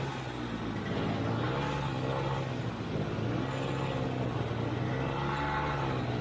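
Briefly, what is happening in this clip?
Vintage AMF Ski Daddler snowmobile's single-cylinder two-stroke engine running under way, its note rising and falling several times as the throttle is worked.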